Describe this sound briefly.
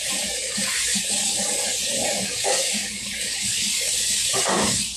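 Kitchen faucet running into a stainless steel sink while dishes are rinsed under it.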